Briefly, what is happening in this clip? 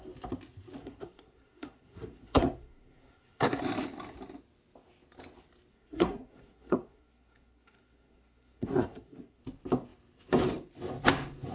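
Plastic pipe and elbow fittings knocking and scraping on a wooden workbench as they are pushed together and slid through the sleeves of a fabric hammock. The knocks are irregular.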